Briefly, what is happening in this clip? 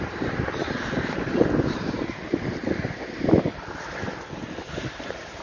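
Wind buffeting the microphone, with street traffic passing on the road.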